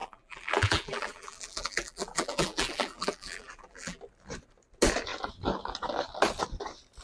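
Packaging being handled: irregular crinkling and crunching with scattered sharp clicks and knocks, as a boxed organizer is unpacked.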